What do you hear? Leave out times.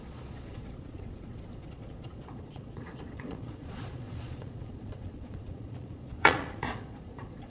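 Grooming scissors snipping through a West Highland White Terrier's coat in faint, quick snips.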